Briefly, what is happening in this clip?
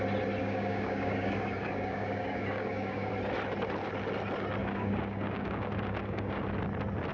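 Passenger ferry's diesel engines droning steadily with a constant low hum, over the rush of its wake water.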